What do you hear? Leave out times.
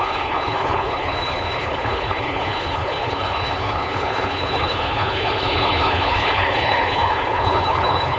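Jet airliner engines: a steady high whine throughout.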